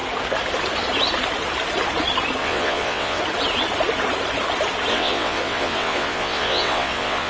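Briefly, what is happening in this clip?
A steady rushing noise like running water.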